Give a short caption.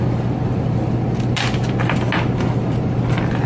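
A few light, sharp clicks as the leader's metal swivel and hook are handled and pulled through a braid loop, over a steady low hum.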